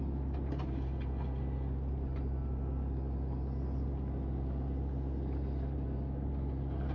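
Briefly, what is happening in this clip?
Bobcat E26 mini excavator's diesel engine running steadily under work, with scattered clanks and scrapes as the bucket digs among stone.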